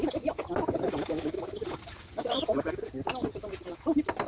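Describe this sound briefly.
A bird calling with low, wavering notes, over scattered light clicks and knocks of handling at a kitchen sink.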